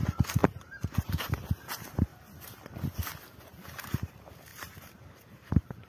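Footsteps through grass and dry straw on a field terrace: an irregular run of soft crunches and rustles, thicker in the first few seconds, with one sharper step near the end.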